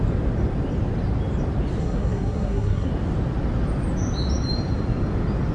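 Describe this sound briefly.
Steady low rumble of outdoor background noise.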